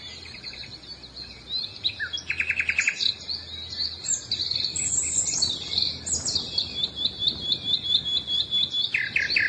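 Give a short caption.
Several songbirds singing together, with rapid trills and short chirps overlapping throughout.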